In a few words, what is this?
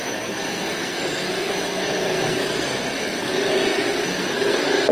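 cricket bat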